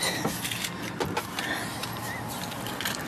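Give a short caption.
A few light, sharp clicks and rustles of handling over a faint steady hiss.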